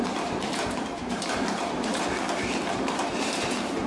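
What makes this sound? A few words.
treadmill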